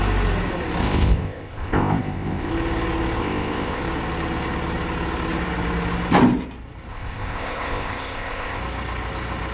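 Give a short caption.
John Deere 410G backhoe loader's four-cylinder diesel engine running, its note rising and falling as the loader bucket and backhoe arm are worked. Several loud clunks break through.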